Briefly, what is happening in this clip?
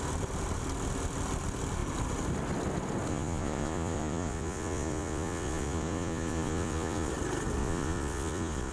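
Small single-cylinder go-kart engine, driving through a torque converter, runs steadily as the kart slows down from speed.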